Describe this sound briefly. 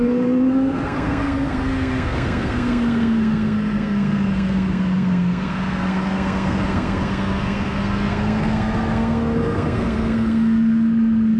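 Onboard sound of a motorcycle engine running hard on a racetrack, its note rising and falling slowly several times over a steady rush of wind noise.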